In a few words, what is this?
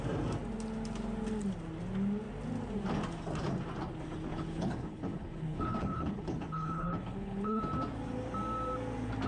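reversing alarm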